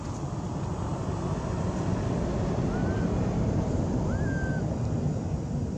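Steady rushing outdoor background noise that swells slightly in the middle, with two short high chirps, one about two and a half seconds in and one about four seconds in.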